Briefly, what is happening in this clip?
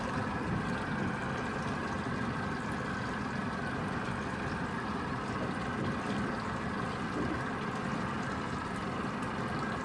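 Car ferry's diesel engines running across the water: a steady low drone with a faint hum over it, and a few short knocks.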